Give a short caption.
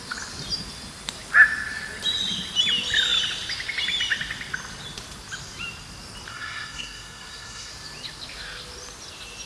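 Forest birdsong.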